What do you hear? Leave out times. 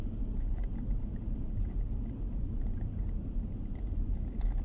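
A car driving along at a steady pace, heard from inside the cabin: a continuous low rumble of tyre and engine noise, with occasional light clicks and rattles.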